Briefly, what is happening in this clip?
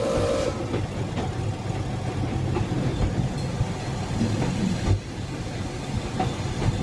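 Replica NZR Model T Ford railcar running along the track, heard from inside the cab: a steady engine drone with wheel rumble.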